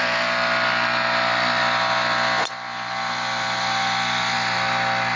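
A driver striking a golf ball off the tee: one sharp crack about two and a half seconds in, over a steady droning hum of several held tones.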